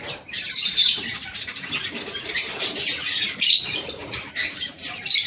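Many caged pet birds in a breeding colony chirping and squawking at once, a continuous high-pitched chatter with a few louder calls about a half and three and a half seconds in.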